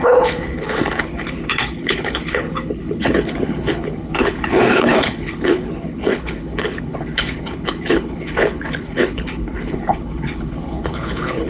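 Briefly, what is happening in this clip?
Close-up crunching and wet chewing of a kosher dill pickle: many short crisp crackles.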